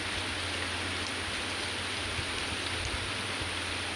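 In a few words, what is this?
ambient noise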